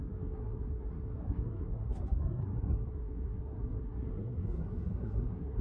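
Steady road and tyre noise inside a Tesla's cabin while cruising at about 40 mph: a low, even rumble with no engine sound, broken only by a few faint ticks.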